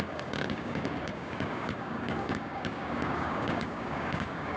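Fireworks display: shells launching and bursting in a rapid, irregular run of sharp bangs, several a second, over a steady background rumble.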